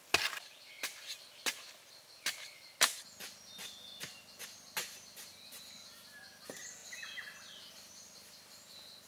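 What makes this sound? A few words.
digging stick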